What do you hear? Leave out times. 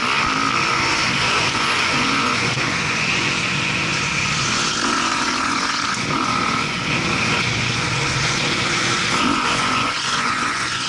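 Motocross dirt bike engine heard close up from on board, its pitch climbing and dropping again and again as the rider opens and closes the throttle and shifts gears, over a steady rush of noise.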